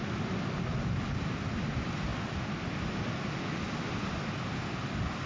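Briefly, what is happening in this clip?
Wind gusting across the microphone, a fluttering low rumble, over the steady wash of surf breaking on the beach.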